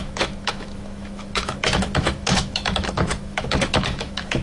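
Typing on a computer keyboard: quick runs of keystrokes with a short lull about a second in, over a steady low hum.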